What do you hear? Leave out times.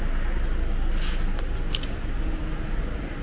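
Outdoor ambience: a steady low rumble, with a few light crunches of footsteps on a leaf-covered gravel path.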